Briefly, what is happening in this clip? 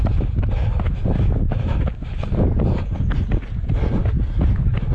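Running footsteps on a dirt trail, a rapid run of short thuds, under steady wind rumble on the microphone of a camera carried at running pace.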